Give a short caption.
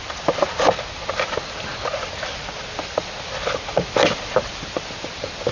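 A blade chopping wood.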